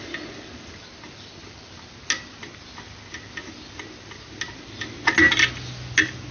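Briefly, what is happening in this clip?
Screwdriver working a small screw in a sheet-metal fare box bracket: faint, scattered small clicks and ticks of the tip and metal parts.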